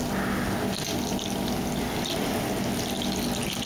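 Muriatic acid poured from a plastic jug in a thin stream into a glass bowl of scrap circuit boards, faintly splashing and dripping onto the boards.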